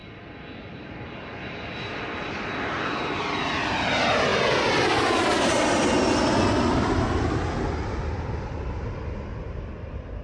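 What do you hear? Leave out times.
An aircraft flying past.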